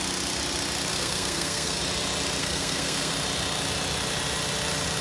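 Steady drone of idling engines, with no change in pitch or loudness.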